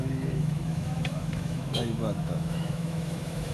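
A steady low motor hum with people's voices talking faintly over it, and a few sharp clicks right at the start.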